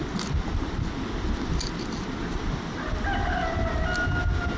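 A rooster crowing faintly: one long call with a slight fall in pitch, starting about three seconds in. Before it, a few light ticks as pomegranate seeds are broken out into a metal bowl, over a low wind rumble.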